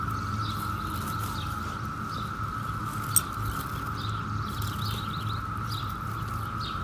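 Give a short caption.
Brood X periodical cicadas droning in a steady, unbroken chorus at a single high pitch.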